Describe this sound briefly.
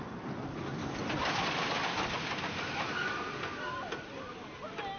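S&S 4th Dimension roller coaster train running along its track with a steady rush of wind and track noise as it comes into the station.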